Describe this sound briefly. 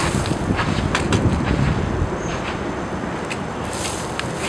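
Hudson Porta Flame Sprayer, a pressurised kerosene torch, burning with a steady rushing noise. Scattered footsteps and rustling in dry leaves.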